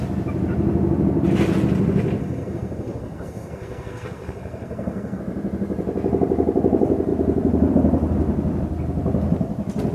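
A motor vehicle's engine rumbling, swelling and fading twice as it passes, the second pass longer. A single sharp clank near the end.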